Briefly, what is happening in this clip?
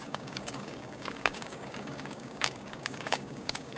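Wood fire burning in a fireplace: the logs crackle and pop irregularly over a steady low rush of the flames, with a few sharper pops standing out.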